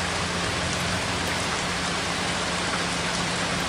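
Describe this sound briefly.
A steady, even hiss with a faint low hum underneath, unchanging throughout.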